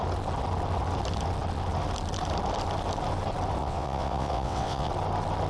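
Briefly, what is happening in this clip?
Car cruising at highway speed, about 110 km/h, heard from inside the cabin: a steady low engine drone under even tyre and road noise, with a few faint ticks now and then.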